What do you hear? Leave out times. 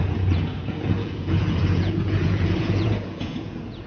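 Steady low rumble of road traffic.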